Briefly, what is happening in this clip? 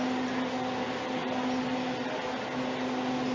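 A steady mechanical hum with a few clear steady tones. Over it, short metallic jingles of a dog's collar tags come a few times as the dog walks on the leash.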